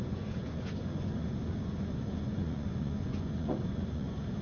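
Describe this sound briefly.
Trans-Siberian passenger train running steadily along the track, heard from inside a compartment: an even low rumble with a few faint clicks.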